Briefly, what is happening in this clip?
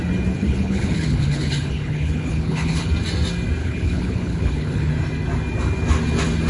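Loaded freight cars of a gypsum train rolling through a railroad crossing.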